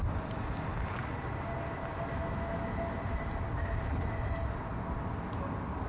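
Low rumble of a train running, with a couple of heavier knocks and a faint steady hum from about one and a half to four and a half seconds in.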